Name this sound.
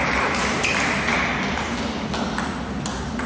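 table tennis ball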